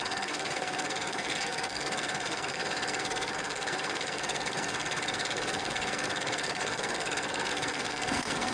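A small machine running steadily with a fast, even rattle and a steady hum, then two sharp clicks near the end.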